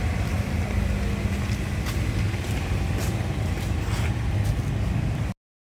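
Street traffic: a steady low rumble of passing road vehicles, which cuts off suddenly near the end.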